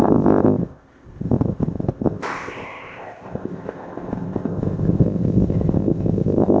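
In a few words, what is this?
wind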